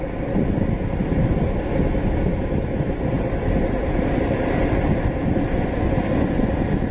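Small DIEMA narrow-gauge diesel shunting locomotive running as it moves slowly along the station track, its engine a steady low drone.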